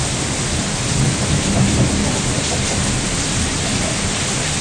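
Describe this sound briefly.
Heavy rain falling steadily.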